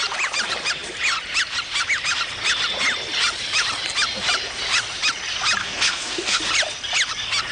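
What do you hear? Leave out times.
Great crested grebes calling at the nest.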